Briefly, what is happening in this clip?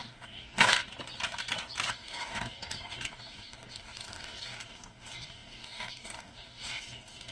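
Hands squeezing and kneading wet grated coconut to press out pure coconut milk with no water added, a wet squelching and rustling.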